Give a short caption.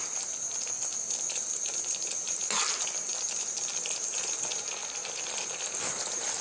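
Thick tomato pizza sauce sizzling and bubbling in a nonstick pan as a spatula scrapes it into a small bowl, with about half a dozen sharp knocks of the spatula against pan and bowl.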